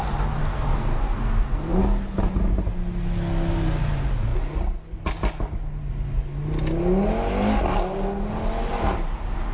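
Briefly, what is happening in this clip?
Audi RS3 8V's turbocharged five-cylinder engine, through an RS sport exhaust with a Milltek bypass pipe, accelerating through the gears. Its note rises again and again and drops at each gear change, with a few sharp cracks.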